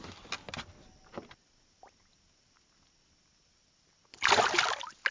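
Small fish released by hand into the lake: a few knocks and handling clicks, a quiet spell, then a sudden splash and slosh of water about two-thirds of the way in.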